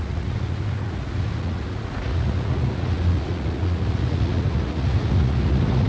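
Off-road 4x4's engine running with a low, steady drone over a faint hiss, growing louder toward the end as the vehicle comes closer.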